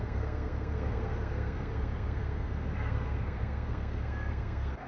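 Airport bus engine idling at the curb, a steady low rumble with general outdoor hubbub; it drops off abruptly near the end.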